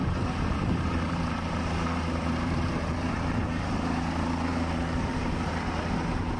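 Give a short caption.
Helicopter coming down low to land, its rotor and turbine making a loud, steady drone.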